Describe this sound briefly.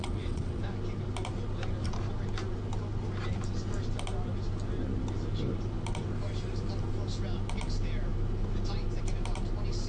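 Computer keyboard and mouse clicks, scattered irregularly as a list is pasted into a web form and a button is clicked again and again. A steady low hum runs underneath.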